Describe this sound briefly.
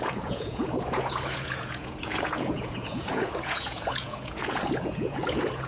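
Pool water splashing and lapping at the edge close to the microphone as a swimmer bobs, repeatedly sinking under and surfacing, in a steady irregular stream of small splashes.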